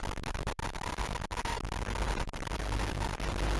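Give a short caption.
Loud, steady static hiss from an analog FPV video link's audio channel, broken by many brief dropouts. A faint steady tone runs underneath.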